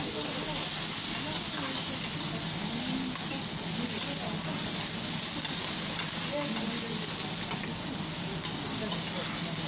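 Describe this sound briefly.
Wagyu beef steaks searing on a hot teppanyaki griddle, sizzling steadily, with a few sharp clicks.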